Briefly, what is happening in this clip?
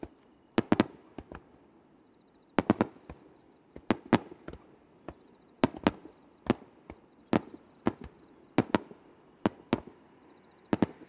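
Firework shells bursting in the sky.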